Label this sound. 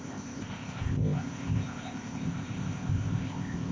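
diesel engine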